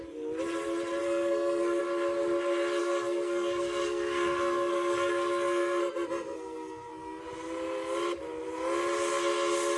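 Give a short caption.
Steam locomotive's chime whistle blowing a chord of several steady notes in long blasts with short breaks.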